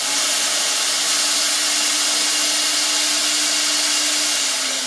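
Air-cooled spindle of a WISYS CNC router spinning freely at speed, a steady whine over a loud rush of cooling air, the noise typical of an air-cooled spindle. Near the end the whine begins to fall as the spindle winds down.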